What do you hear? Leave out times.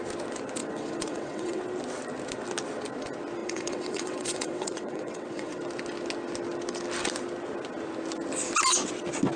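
Photocards and plastic binder sleeves being handled: soft ticks and rustles throughout.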